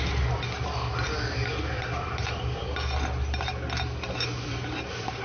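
Light, scattered clicks and taps as a spatula scrapes chopped onion, garlic and jalapeño off a cutting board into a slow cooker, over a low steady hum.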